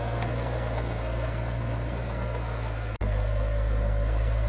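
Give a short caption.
Heavy earthmoving machine's diesel engine running with a low rumble.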